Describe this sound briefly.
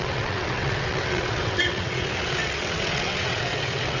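Busy street traffic: a steady mix of motorbike and small-vehicle engines passing, with a few short horn toots and people's voices.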